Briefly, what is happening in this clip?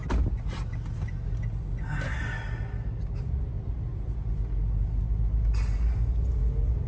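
Car driving slowly, a steady low rumble of engine and road.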